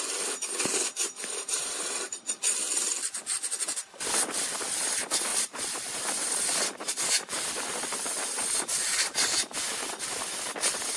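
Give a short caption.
A hand tool working a spinning wood workpiece on a lathe: a steady hissing scrape, broken by many brief gaps.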